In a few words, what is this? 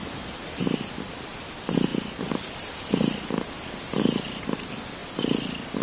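cat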